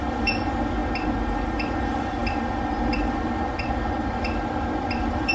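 PCT200i CT analyzer giving short high beeps at an even pace, about one every two-thirds of a second, over a steady low hum, while its automatic CT test is running.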